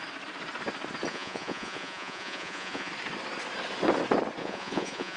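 Turbine-powered Sikorsky S-58T helicopter flying at a distance: a steady rotor and engine rush with irregular chopping knocks, and a louder surge of noise about three and a half seconds in.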